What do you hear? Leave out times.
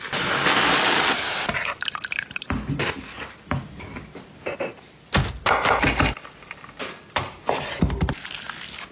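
Kitchen prep sounds: a run of sharp knocks and thunks of hands, utensils and food against a glass mixing bowl and a wooden chopping board.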